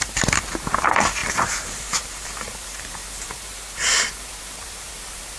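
Mostly quiet room tone in a pause between speech, with a few soft clicks and two short, faint noisy sounds, about a second in and about four seconds in.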